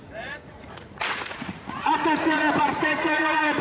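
A single sharp crack of a starting pistol about a second in, starting the race. Loud voices follow from about two seconds in.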